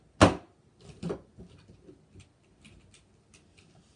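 A loud sharp smack about half a second in, then lighter plastic knocks and clicks as wrestling action figures are handled on a toy wrestling ring.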